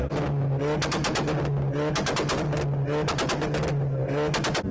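Mitsubishi Lancer (Evo) engine held on a two-step launch limiter: a steady held engine note broken by repeated rapid strings of loud exhaust pops and bangs, which stop near the end.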